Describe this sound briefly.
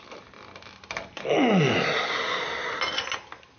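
A man strains to tighten a bicycle bottom bracket's fixed cup with a box-end wrench.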